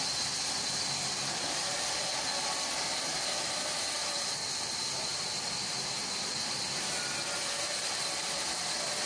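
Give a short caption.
Sawmill vertical band saw running and cutting through a large log, a loud steady machine noise with a strong high hiss.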